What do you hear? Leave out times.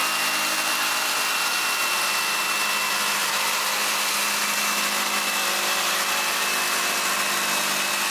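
Cordless Milwaukee M18 jigsaws running under load, their blades cutting through plywood sheet with a steady, loud buzz.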